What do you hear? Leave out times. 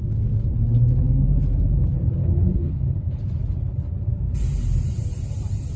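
City bus engine and road rumble heard from inside the cabin.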